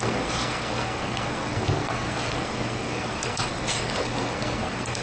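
Low, steady hum of the ASUS HD6670 video card's 80 mm cooling fan running at low speed, around 40–45%, with ambient PC fan noise under it. About a dozen light, scattered clicks of computer input come on top as the fan speed is set.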